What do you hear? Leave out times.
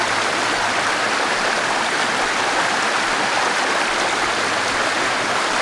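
Steady rush of water from a rocky trout stream, the East Branch Deerfield River, running over riffles and small cascades.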